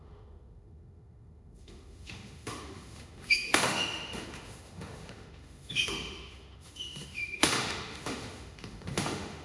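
Badminton rally: sharp racket strikes on the shuttlecock, about one every second or two, echoing in a large hall, with brief squeaks of court shoes on the mat.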